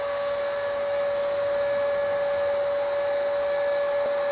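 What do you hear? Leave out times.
Air-fed paint spray gun in use: its air supply runs with a steady whine under an even hiss of spraying air, slowly getting somewhat louder.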